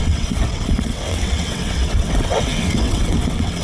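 Dirt bike engine running and revving up and down while riding, with repeated low thumps, sped up to double speed.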